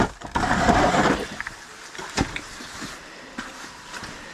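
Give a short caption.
Battery-powered StrikeMaster Lithium ice auger drilling through the ice. It gives short bursts and knocks of the bit.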